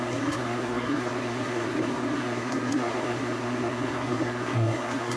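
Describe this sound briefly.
Steady low mechanical hum of a running appliance or fan.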